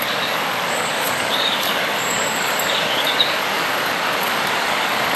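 Steady rush of the Barosa waterfall and its river, with a few faint high bird chirps in the first half.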